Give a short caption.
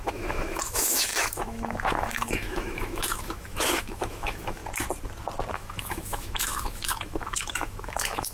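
A person biting and chewing food close to a clip-on microphone, a steady stream of small crunches and chewing clicks.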